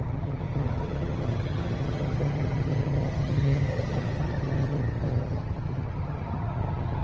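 Cars passing on a road: a low engine hum swells to its loudest about three seconds in and eases off, and another car comes up near the end, over a steady haze of road noise.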